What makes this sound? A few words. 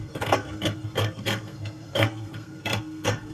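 scissors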